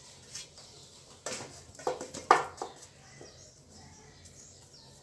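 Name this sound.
metal pan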